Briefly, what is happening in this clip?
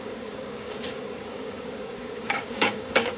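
Honeybee swarm buzzing, a steady continuous hum, with a few short scattered knocks and rustles over it.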